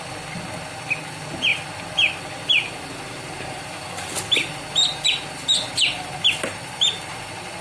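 Newly hatched ducklings peeping: short, high calls that drop in pitch, a few spaced ones at first, then a quicker run of about ten in the middle.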